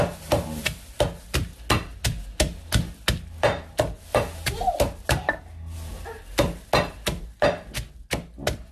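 Wooden pestle pounding chillies and garlic in a mortar with steady thuds about three times a second, pausing briefly a little past halfway.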